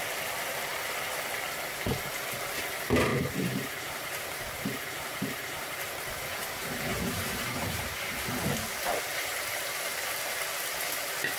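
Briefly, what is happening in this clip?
Chicken breast strips sizzling in a frying pan while a silicone spatula stirs them.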